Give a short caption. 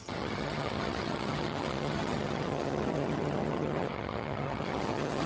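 Small waves breaking and washing up a sandy beach, with wind buffeting the microphone.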